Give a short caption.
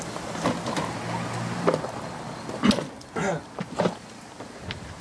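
Footsteps and knocks as someone climbs the wooden entry steps into a motorhome through its side door.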